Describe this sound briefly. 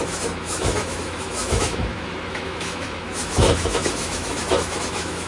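Paint being stroked and scrubbed onto a stretched canvas by hand.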